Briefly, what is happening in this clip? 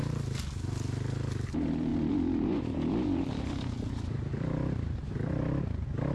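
Off-road vehicle engine running while being ridden, the throttle opening and easing so that the pitch rises and falls.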